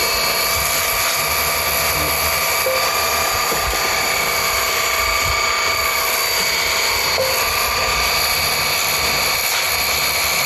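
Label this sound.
pressure washer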